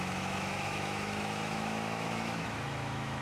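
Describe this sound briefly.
Ford OBS pickup's diesel engine under full load on a chassis dynamometer, its pitch climbing slowly through a dyno pull.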